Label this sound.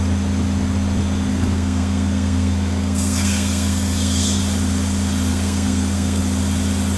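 airbrush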